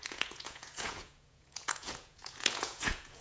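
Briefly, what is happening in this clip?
Thick clay-mixed slime squished and squeezed by hand, with irregular crackling and popping of trapped air.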